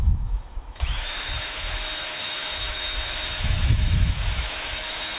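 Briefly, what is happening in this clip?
Cordless drill drilling pilot holes into a rope-wrapped cardboard scratching-post tube.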